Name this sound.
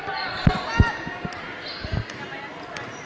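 basketball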